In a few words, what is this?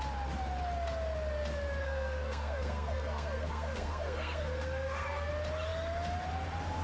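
police siren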